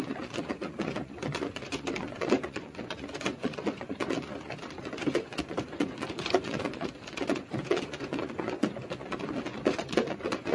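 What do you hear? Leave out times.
Rain pattering on a car's roof and windows, heard from inside the cabin: a dense, uneven patter of drops.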